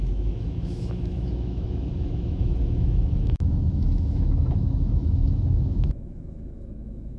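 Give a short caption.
Diesel engine of a Heil front-loader garbage truck on a Mack chassis pulling ahead and driving, heard from inside a following car: a loud low rumble whose pitch rises and shifts as it accelerates.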